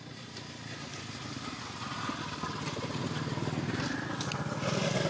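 Engine of a motor vehicle running and growing steadily louder as it approaches, with a few light clicks near the end.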